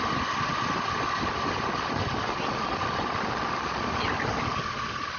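Motor scooter engine running as it rides slowly through town: a steady rumbling hum with a constant high whine above it.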